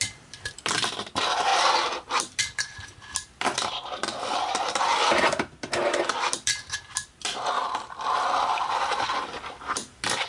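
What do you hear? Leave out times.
Fingerboard rolling back and forth on a wooden desktop, its tiny wheels making a scraping rattle, broken again and again by sharp clacks as the board is popped and slapped down onto the wood.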